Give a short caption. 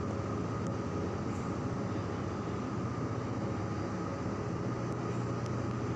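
Ship's diesel machinery running steadily.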